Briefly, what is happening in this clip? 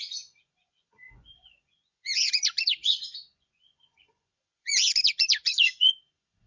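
Oriental magpie-robin (kacer) singing loudly in repeated phrases of rapid, varied whistles and harsh chatter.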